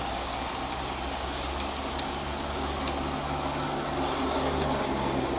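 G-scale model freight cars rolling past close by on garden-railway track: a steady rolling rumble and hum, with a few sharp clicks from the wheels.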